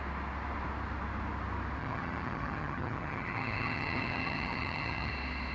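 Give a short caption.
Steady low hum and hiss of background noise.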